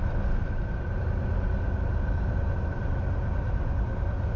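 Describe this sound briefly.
Semi truck driving at a steady speed: a constant low engine and road rumble with a steady high whine over it.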